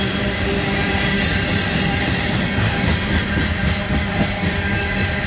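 Freight train cars rolling past at close range: a steady heavy rumble of steel wheels on rail with a high hiss, and a quick run of light clicks from about two and a half seconds in.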